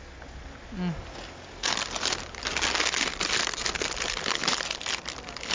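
Dense crinkling and crackling that starts abruptly about two seconds in and carries on, as of something papery or plastic being handled close by.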